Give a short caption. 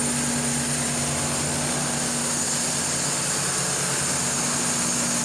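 Kohler 750REOZMB diesel generator set, its Mitsubishi S12A2 V12 diesel engine running steadily at constant speed, with a steady high whine over the engine note.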